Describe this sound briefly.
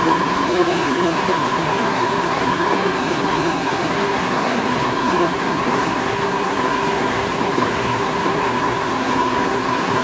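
Log-milling machinery running with a steady mechanical hum and a constant whine, its level even throughout.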